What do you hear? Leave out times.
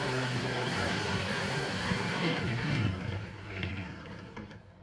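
Electric jigsaw cutting through a large sheet of wood.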